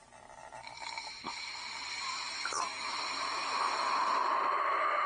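Air hissing as suction is drawn on the vacuum port of a supercharger blowoff (bypass) valve to find its opening point. The hiss builds steadily over several seconds and cuts off near the end.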